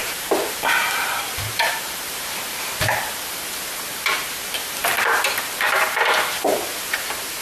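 Light, irregular clicks and knocks of plastic being handled as the Nesco food dehydrator's lid is settled on its stacked trays and its power cord is dealt with, busier about four and a half to six and a half seconds in.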